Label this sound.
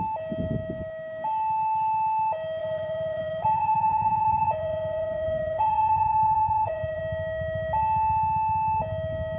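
level crossing alarm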